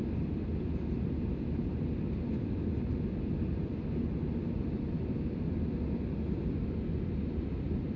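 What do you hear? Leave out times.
Steady cabin noise of an Airbus A320 jet airliner in flight, heard inside the cabin at a window seat: an even, deep rush of engine and airflow noise that does not change.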